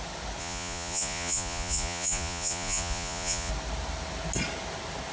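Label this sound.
computer mouse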